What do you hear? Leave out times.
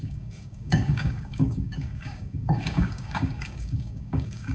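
Wet oats-and-semolina (rava) mixture being squeezed and mixed by hand in a glass bowl after water and sour buttermilk have gone in, giving soft, irregular squelches and slurps.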